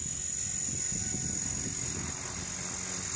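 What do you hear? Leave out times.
HK 450 electric RC helicopter running: a steady high-pitched motor whine over the rush of its spinning rotor blades.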